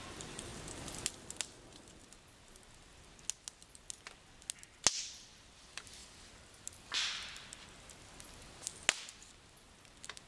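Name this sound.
campfire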